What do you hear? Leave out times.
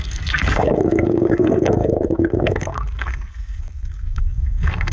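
Wind rumbling on the microphone over shallow water.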